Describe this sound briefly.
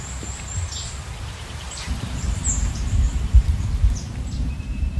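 Small birds chirping in short, repeated calls.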